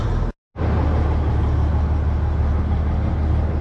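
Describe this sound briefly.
Bizon combine harvester's SW-400 six-cylinder diesel engine running steadily with a low hum while the combine is maneuvered slowly.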